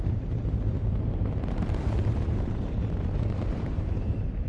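Saturn V S-IC first stage's five F-1 rocket engines firing on a test stand: a loud, steady, deep rumble with a faint crackle on top.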